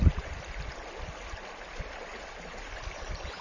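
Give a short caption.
Shallow, fast river running steadily over stones.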